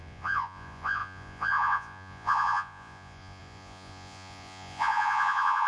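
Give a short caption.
Emergency vehicle sirens and horns: several short siren yelps over engine rumble.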